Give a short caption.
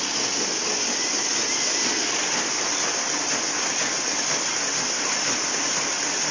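1983 Heidelberg SORKZ offset printing press running: a steady, even mechanical hiss and whir with no distinct beat.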